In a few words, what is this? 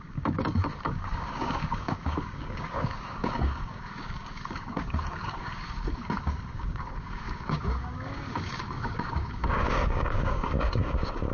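canoe paddling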